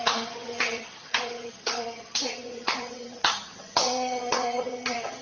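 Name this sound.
clapping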